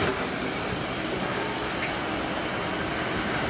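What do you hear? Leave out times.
Freight train of gas tank wagons rolling past, a steady rolling noise of steel wheels on rails.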